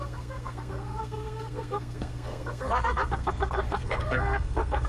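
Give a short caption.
Domestic hens clucking and calling in short pitched notes.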